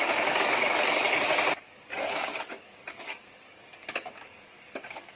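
Electric domestic sewing machine stitching at speed, then stopping abruptly about one and a half seconds in. A short second burst of stitching follows, then a few light clicks.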